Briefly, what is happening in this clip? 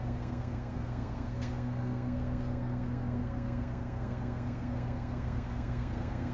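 Mitsubishi Fuso Aero Star (LKG-MP37FKF) city bus's diesel engine idling steadily, heard from inside the bus, with an unchanging low hum.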